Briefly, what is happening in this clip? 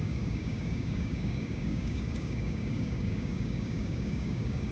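Steady cabin noise of a jet airliner descending to land, heard from a window seat: a constant low rumble of engines and airflow with a faint steady whine.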